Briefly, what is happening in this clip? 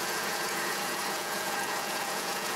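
Semi-crawler tractor's engine running under load as it drives a Kobashi Gaia levee-building machine (rotary ridge plasterer) through the PTO: a steady mechanical din of engine, gear drive and the spinning rotor and disc working the soil, with a few steady whining tones.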